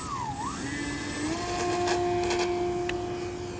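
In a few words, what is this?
RC plane motor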